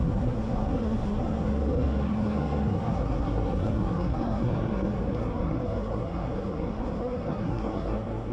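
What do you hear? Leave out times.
Güleryüz Cobra GD 272 city bus engine idling steadily.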